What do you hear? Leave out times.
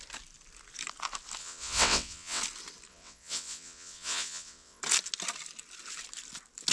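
Dry sticks and twigs being handled and gathered into a pile as firewood: irregular crackling and rustling.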